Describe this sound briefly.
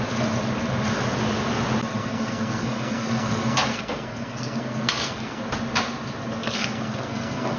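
Green beans stir-frying in a large steel wok: a steady sizzle over a low hum, with irregular clinks and scrapes of the metal ladle against the wok.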